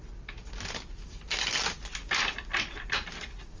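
A tarot deck being shuffled by hand: a run of quick card slaps and riffles starting about one and a half seconds in, with several sharp snaps of the cards.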